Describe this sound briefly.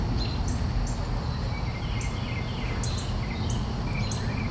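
Outdoor garden ambience: birds chirping over a steady low rumble.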